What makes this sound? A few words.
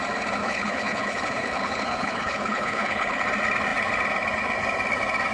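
model airplane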